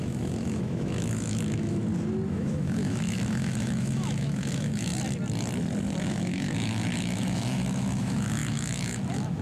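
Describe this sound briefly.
Racing quad ATV engines running hard, their pitch rising and falling with the throttle through the turns.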